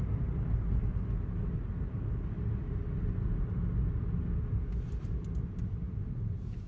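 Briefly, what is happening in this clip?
Steady low road and engine rumble inside a moving car's cabin.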